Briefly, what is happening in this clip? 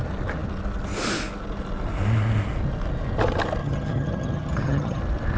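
Wind rumbling on the microphone with scattered knocks.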